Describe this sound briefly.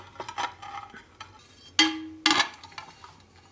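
Scattered clinks, knocks and scrapes of hard objects as hand tools and ceramic floor tiles are handled, set down and scraped.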